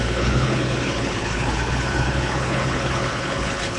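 A machine running with a steady, even hum and a few held tones, with no change in pitch or level.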